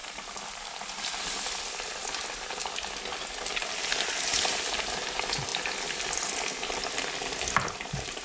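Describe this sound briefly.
Battered crappie chunks frying in smoking-hot grease.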